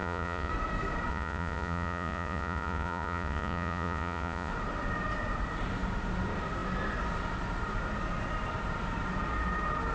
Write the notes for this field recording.
Vormittägliche Ruhe am Meeting-Point in der Gartenstrasse / Seniorenstift